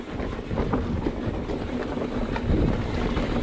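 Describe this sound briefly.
Mountain bike descending a rough dirt trail at speed: wind rushing over the microphone and tyres rumbling over the dirt, with frequent sharp rattles and knocks from the bike as it hits bumps.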